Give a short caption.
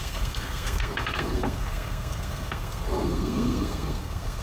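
Scattered light clicks and taps.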